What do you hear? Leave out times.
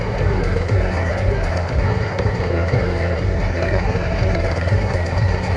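Milling machine's end mill cutting D6 tool steel.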